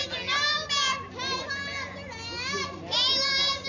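Several high-pitched young girls' voices shouting and cheering at once, overlapping throughout, typical of players calling out from the dugout and field during a softball game.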